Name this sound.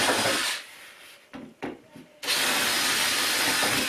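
cordless drill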